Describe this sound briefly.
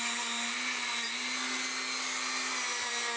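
Handheld electric power tool running at a steady speed with a constant motor whine.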